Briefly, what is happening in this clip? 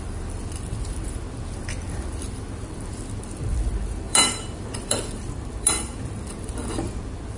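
Metal spoon clinking and tapping against a ceramic plate while picking up pieces of fried pork. There are about seven sharp clinks, spread out.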